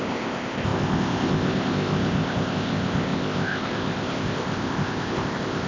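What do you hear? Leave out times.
Ocean surf breaking on the shore.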